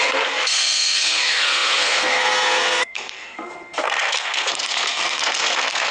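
Compound miter saw running as it cuts small poplar wedges, a steady machine noise with a held motor note that cuts off about two and a half seconds in. From about three and a half seconds in, a crateful of small cut wooden wedges tumbles out of a plastic crate and clatters onto the worktable.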